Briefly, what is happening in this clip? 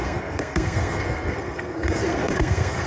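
Kerala temple fireworks (vedikkettu) going off.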